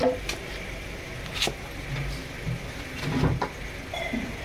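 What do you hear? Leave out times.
Irregular clinks and knocks of a steel ladle, ceramic bowl and steel serving tray as a plate of siri paye is served from a clay pot, over a steady low background noise.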